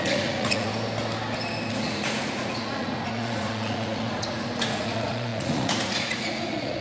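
Badminton rally: rackets hitting the shuttlecock in sharp cracks, roughly one every second or so, with a steady low hum underneath.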